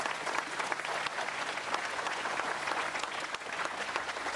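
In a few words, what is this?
audience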